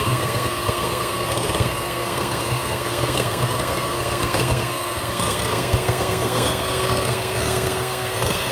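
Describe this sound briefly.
Electric hand mixer running steadily, its twin metal beaters whisking eggs in a glass bowl.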